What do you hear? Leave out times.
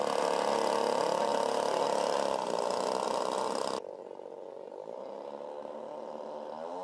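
Propeller engines of a 1:8 scale Dash 8 radio-controlled model airliner running steadily on the ground, the pitch wavering slightly.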